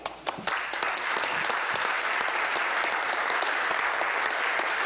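Applause from the members of the legislature: a few scattered claps that build within the first second into steady, dense clapping.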